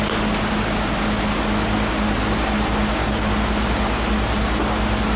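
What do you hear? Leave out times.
Scattered sharp metallic clinks and clicks of hand tools and parts being handled.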